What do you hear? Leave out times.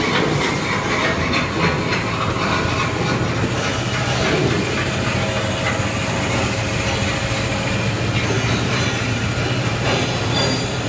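Manual band saw tissue paper cutting machine running steadily, its blade slicing through a toilet paper log.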